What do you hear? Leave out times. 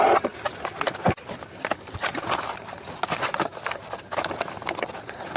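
Paper rustling and crinkling as white paper is folded and pressed around a cardboard box, with many scattered sharp clicks.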